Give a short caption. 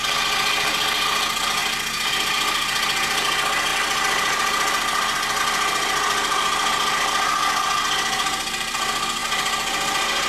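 Excalibur scroll saw running steadily as a marquetry veneer packet is fed through its blade.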